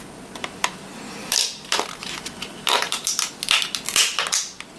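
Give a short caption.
Plastic case of a Toshiba laptop battery pack being pried open with a flat-blade screwdriver, its seam cracking and snapping.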